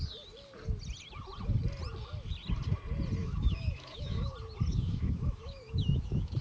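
Wild birds calling: a busy chorus of short high chirps and whistles over a lower call repeated about twice a second, with a low rumble beneath.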